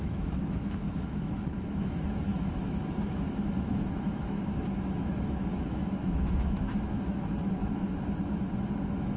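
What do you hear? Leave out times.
Steady cabin noise inside a Boeing 737-800 taxiing before takeoff.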